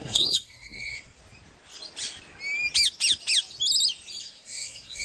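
Lorikeets giving shrill squawks and chirps: a sharp call near the start, then a quick run of high, falling chirps about halfway through, and softer calls after that.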